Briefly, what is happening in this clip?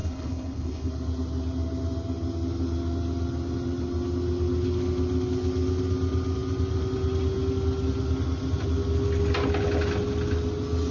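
Front-loading washing machine drum spinning in its spin cycle.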